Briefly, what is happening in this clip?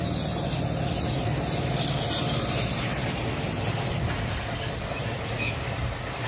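High-pressure washer spraying water onto a motorcycle: a steady hiss of spray over the running hum of the washer pump.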